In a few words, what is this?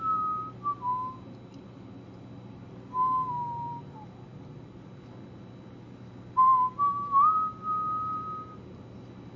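whistle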